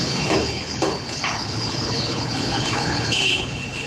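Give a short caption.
Street traffic noise and background voices.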